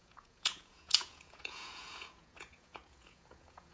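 Close-miked mouth sounds of biting into and chewing a small soft pastry: two sharp clicks about half a second apart near the start, then a short stretch of chewing noise around the middle, and faint mouth clicks after it.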